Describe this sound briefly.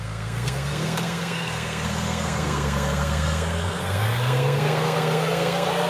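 Nissan Patrol Y61 turbo-diesel engine revving hard in repeated bursts, its pitch rising and falling as the four-wheel drive claws up steep banks, with a high turbo whistle that spools up and down with the revs.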